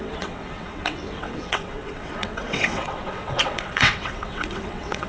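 Eating sounds: crunchy chewing of chatpate, a spicy puffed-rice snack, with small spoon clicks, and one sharp clink of the metal spoon against the plate about four seconds in.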